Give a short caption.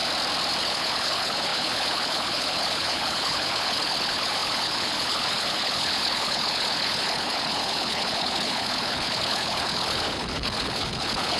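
Hot Lycoming O-360 four-cylinder aircraft engine with a Rotec throttle-body injector, just fired on a hot restart and now running steadily and loudly with its propeller turning.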